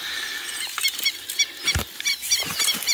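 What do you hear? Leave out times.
Birds calling.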